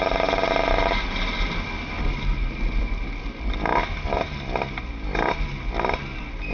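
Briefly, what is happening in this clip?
Honda 125cc two-stroke shifter kart engine heard on board.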